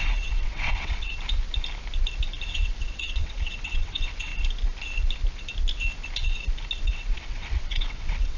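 Light metallic clinks and taps of hand tools and engine parts being handled, over dull low thumps, with a faint high steady whine in the background.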